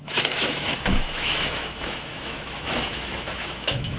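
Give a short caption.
Rustling and crinkling of a jacket being pulled on and its collar adjusted.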